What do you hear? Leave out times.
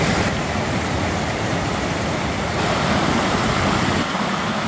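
Steady rushing of a mountain creek tumbling over small waterfalls and rocks.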